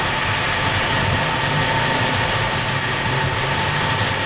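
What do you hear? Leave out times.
Petrol pump dispensing fuel through the nozzle into a car's tank: a steady whir with an even hum, the fuel flowing slowly.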